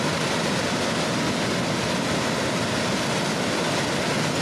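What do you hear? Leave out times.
Cave Falls, a wide, low waterfall on the Fall River, rushing steadily: an even, unbroken wash of falling water.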